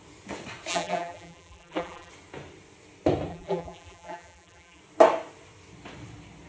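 Flat mop being lifted out of its squeeze bucket and pushed across the floor: a series of short swishes and plastic knocks with quiet in between, the loudest about three-quarters of the way through.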